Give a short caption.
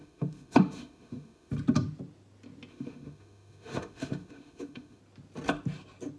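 Kitchen knife cutting red potatoes into cubes on a wooden cutting board.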